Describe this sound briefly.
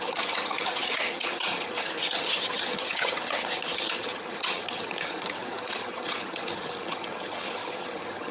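Printed paper being folded and creased by hand for an origami model.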